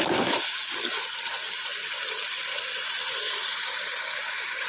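Chicken masala curry sizzling and bubbling in a karahi as the last of its water cooks off and the oil separates, the bhuna stage just before it is done. There is a brief stir of the spoon right at the start, then a steady hiss.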